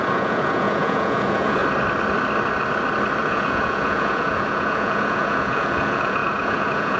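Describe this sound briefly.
Metal lathe running steadily while a tailstock twist drill cuts into a spinning metal disc, opening a half-inch pilot hole up to 7/8 inch.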